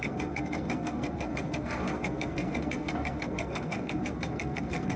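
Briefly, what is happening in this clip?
Diesel railcar engine running, heard from the driver's cab as the train pulls slowly away, growing gradually louder, with a fast, even ticking throughout.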